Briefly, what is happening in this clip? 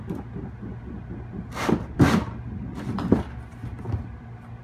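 Irregular knocks, taps and rattles of a golf ball and a kitten's paws against the hard plastic cups and ball-return end of an indoor putting green.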